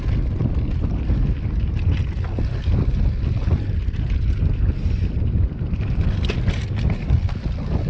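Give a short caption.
Wind rumbling on an action camera's microphone as a hardtail mountain bike descends a rocky dirt trail, with constant rattling and knocking from the bike and its tyres over stones and roots.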